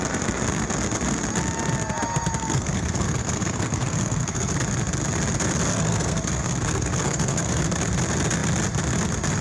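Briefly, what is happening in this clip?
Fireworks finale: a dense, continuous barrage of bursts and crackling that merges into a steady roar.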